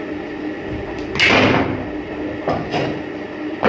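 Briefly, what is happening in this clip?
Clicks and knocks of a single-barrel shotgun being taken apart on a wooden table, metal and wood parts handled and set down as the fore-end is pried off.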